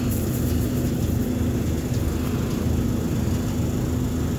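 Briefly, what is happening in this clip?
Steady low rumble with a constant mechanical hum underneath, unchanging throughout.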